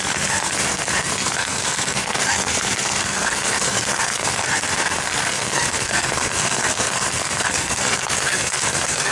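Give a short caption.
A flock of geese in flight, honking continuously with many calls overlapping.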